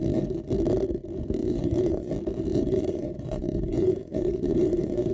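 Fingertips scratching and rubbing directly on a condenser microphone's grille, heard right on the mic as a loud, dense, rumbling scratch with brief dips between strokes.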